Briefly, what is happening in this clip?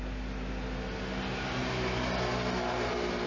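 Metal tweezers clicking and tapping on a laptop circuit board while a small SMD capacitor is set in place.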